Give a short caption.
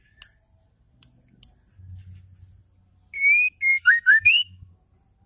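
White-rumped shama (murai batu) singing: a few faint ticks.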